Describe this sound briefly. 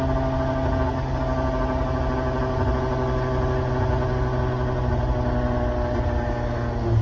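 Engine and road noise heard inside the cabin of a 1990 Nissan Pulsar GTi-R, its turbocharged 2.0-litre four-cylinder holding a steady note at highway speed.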